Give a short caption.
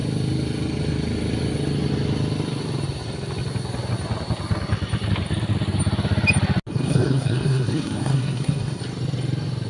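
Small motorbike engines, one a Yamaha underbone, pulling away and riding close past.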